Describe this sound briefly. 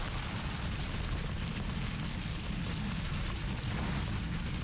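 Wind rumbling over a GoPro's microphone, with the crackle of mountain bike tyres rolling over dry fallen leaves.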